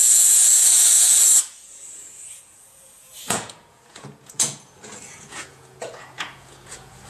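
Compressed-air blowgun hissing loudly, blowing metal shavings out of a freshly rethreaded bolt hole in a lawn mower cylinder head, then cutting off about one and a half seconds in. A few light clicks and knocks follow.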